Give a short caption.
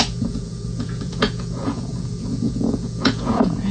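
Glass mason jars with metal screw lids being handled on a tabletop: a series of light clicks and knocks, about six.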